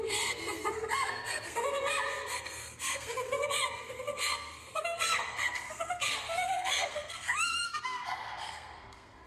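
A woman laughing loudly in repeated bursts, the laughs climbing into high-pitched squeals about seven seconds in and then dying away, over a steady low hum.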